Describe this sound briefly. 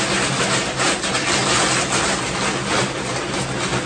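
Plastic shipping mailer and bubble wrap rustling and crinkling as a wrapped package is pulled out, a continuous run of quick, irregular crackles.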